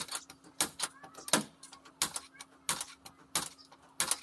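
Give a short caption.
Car-body dent puller with a slide hammer worked along a door's lower panel.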